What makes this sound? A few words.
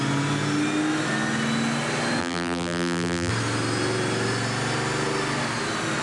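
car engine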